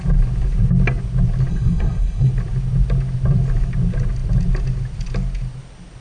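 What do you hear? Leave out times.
Muffled low rumbling and a few sharp knocks from a fishing kayak, picked up through a GoPro's waterproof housing.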